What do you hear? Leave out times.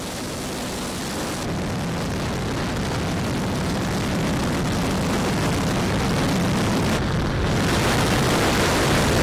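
Giant-scale RC Vickers VC-10 model's four Wren Super Sport model turbines and the rush of air, heard from a camera mounted on the airframe.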